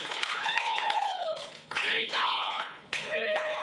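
Scattered hand-clapping from a small audience, with voices calling and talking over it; the clapping thins out about halfway through and picks up briefly again near the end.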